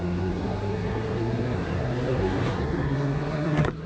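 Motorcycle engine running steadily as the bike rolls along at low speed, heard from a camera on the bike. Near the end a helmet visor snaps shut with one sharp click.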